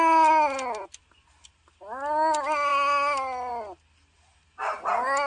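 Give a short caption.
Siamese cat yowling during mating: four long, drawn-out caterwauls, each arching up and down in pitch.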